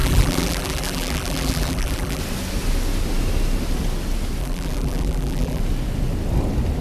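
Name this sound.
thunderstorm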